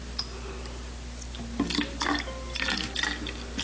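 Rubbing alcohol poured from a plastic bottle into a glass bottle of aloe vera gel: faint gurgles and small clicks of the bottles being handled, starting about one and a half seconds in.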